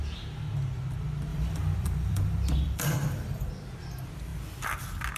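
A lead airgun pellet is pushed through a hand pellet sizer with a metal punch. A low rumble of pressing and handling gives way to one sharp click about two and a half seconds in, and a couple of lighter clicks come near the end.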